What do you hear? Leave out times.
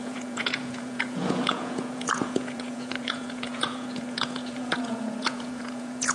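A man chewing a mouthful of meat sandwich in a bread roll close to the microphone: a run of irregular wet clicks and smacks from his mouth, over a faint steady hum.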